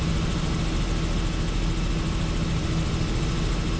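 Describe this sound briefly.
Helicopter in flight: a loud, steady drone of engine and rotors, with a constant low hum and a few fixed whining tones above it.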